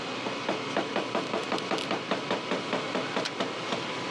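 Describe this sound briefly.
Knife chopping fried squid on a plastic cutting board.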